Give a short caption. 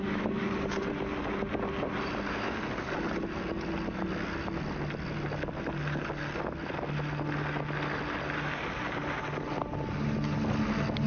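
Mountain bike rolling fast down a dirt singletrack: wind rushing over the camera microphone and tyres on the dirt.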